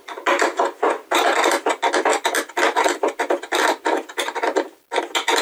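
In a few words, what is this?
wrench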